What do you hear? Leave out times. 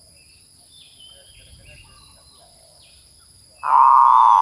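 Zebra doves calling.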